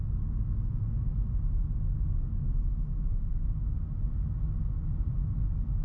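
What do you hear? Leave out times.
Renault Trafic van driving along: steady low engine and road rumble.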